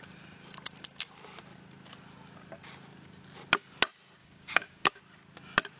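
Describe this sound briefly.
Scattered knocks on a wooden block.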